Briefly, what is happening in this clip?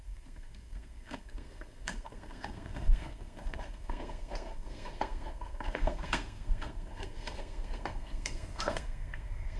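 Hand screwdriver turning the cover screws of a wall-mounted fused connection unit back in: a scatter of small clicks and scrapes of metal on screw heads and faceplate.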